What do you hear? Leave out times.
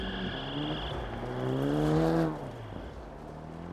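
Jaguar F-TYPE rally car's engine pulling hard on gravel.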